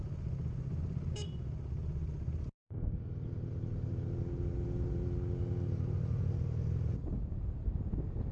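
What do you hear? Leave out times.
Motorcycle riding along a road, its engine running under wind rush on the microphone.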